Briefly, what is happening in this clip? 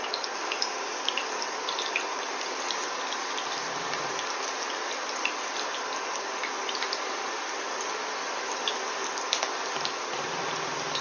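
Breaded chicken nuggets frying in shallow vegetable oil: a steady sizzle peppered with many small crackles and pops.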